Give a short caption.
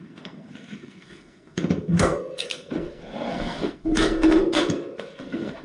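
Bursts of rapid metallic ratchet clicking and a few knocks as a mountain bike rear hub is reassembled and tightened with a ratchet wrench.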